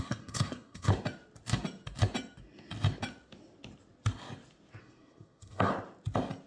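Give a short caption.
Chef's knife finely chopping green onions on a wooden cutting board.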